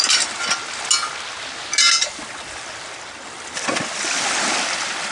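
Bare feet splashing through shallow water: a few sharp splashes in the first two seconds, then a softer wash of water from about four seconds in.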